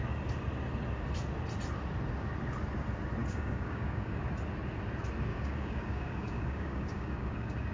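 Union Pacific and BNSF diesel-electric locomotives rolling past as a light engine move: a steady low engine and wheel rumble, with a few faint scattered ticks.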